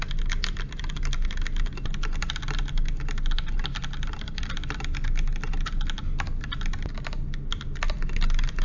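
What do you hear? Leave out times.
Continuous fast typing on a KBD8X MKII mechanical keyboard built with a brass full plate, stock Gateron Yellow linear switches and GMK keycaps, a dense stream of key clicks. The case alternates between full aluminum and an aluminum top with a polycarbonate bottom. A steady low hum sits underneath.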